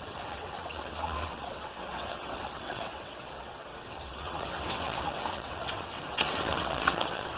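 Small birds at a fruit feeder giving short, high chirps scattered throughout, the sharpest about four and six and a half seconds in, over a steady low background rumble.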